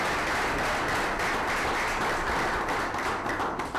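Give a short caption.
A small crowd applauding.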